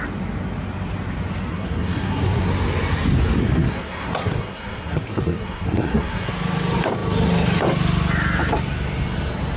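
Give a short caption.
Machete blade knocking a few times on a wooden chopping block as fish is cut.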